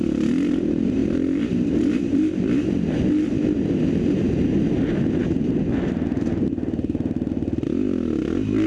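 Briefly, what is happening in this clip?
Dirt bike engine running hard over a dirt trail, its pitch rising and falling continuously as the rider works the throttle and gears.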